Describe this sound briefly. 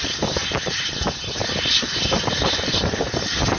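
Steam-hauled heritage train running, heard from a window just behind the locomotive's tender: a heavy rumble with wind buffeting the microphone.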